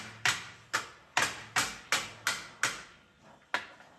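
Hammer striking a steel bar that is being heated by an oxy-acetylene cutting torch. Sharp blows come about two or three a second, each ringing briefly, with a short pause near the end.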